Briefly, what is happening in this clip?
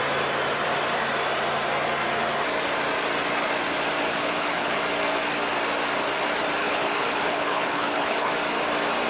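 Simplicity garden tractor driving along with its engine running steadily.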